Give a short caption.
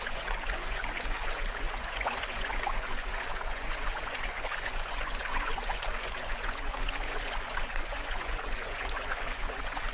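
Steady sound of running water, like a flowing stream, with a constant deep hum underneath.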